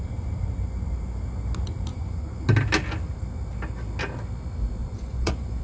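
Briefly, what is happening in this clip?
Crickets chirping steadily throughout.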